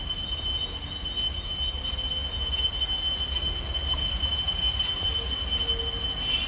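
A steady high-pitched whine made of several thin tones over a low rumble, cutting off suddenly near the end.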